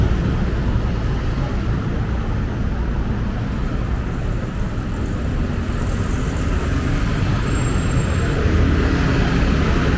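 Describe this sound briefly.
Street traffic.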